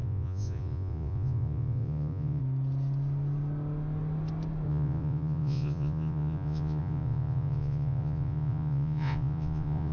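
The 2019 Toyota Corolla hatchback's 2.0-litre four-cylinder engine, heard from inside the cabin, pulling under acceleration. Its pitch rises steadily for about five seconds, then drops in a step just before halfway and again about seven seconds in, like upshifts of the manual gearbox, before running on steady.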